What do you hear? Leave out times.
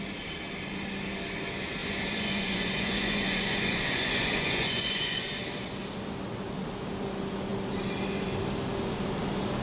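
Shinkansen train standing at the platform, its onboard ventilation and auxiliary equipment running with a steady hum.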